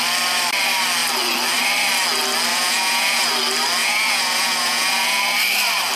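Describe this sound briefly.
VEVOR magnetic drill press motor driving an annular cutter through quarter-inch steel plate at a slow speed setting. Its pitch holds steady briefly.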